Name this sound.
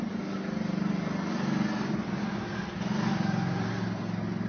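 mechanical hum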